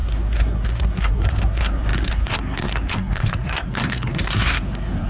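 Wind rumbling on the microphone outdoors, with a fast irregular crackle of sharp clicks that grows denser about halfway through.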